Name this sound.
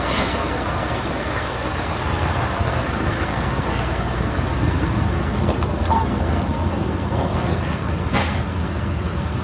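engine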